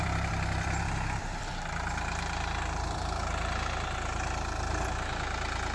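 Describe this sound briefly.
Sonalika tractor's diesel engine running steadily as it pulls a reversible mould-board plough through the soil.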